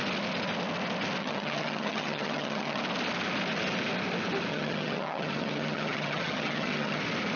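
A steady engine-like drone with a constant low hum running throughout, and one short rising sound about five seconds in.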